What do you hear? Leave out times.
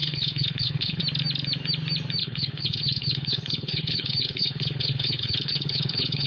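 Ciblek (prinia) lure call used for bird trapping.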